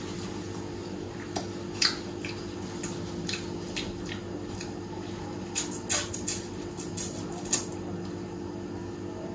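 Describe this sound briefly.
A steady low mechanical hum, like a fan or air conditioner.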